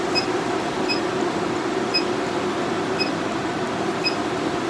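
Harmony XL Pro laser hair-removal machine giving short high beeps, six of them about a second apart, each marking a pulse fired through the handpiece. A steady low hum runs underneath.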